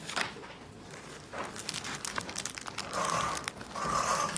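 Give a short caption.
Pages of a spiral-bound sketchbook being turned and handled: a string of short paper rustles and crinkles.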